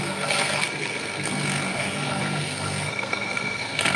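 Electric motor spinning a sandpaper-wrapped spindle, running steadily with a low hum and a constant high whine, while the inside of a monel ring is sanded against it with a light rasping hiss.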